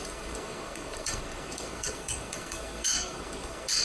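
A metal fork clinking against a bowl in irregular taps while mashing ripe banana into a paste, with two louder clinks near the end. A steady low hum runs underneath.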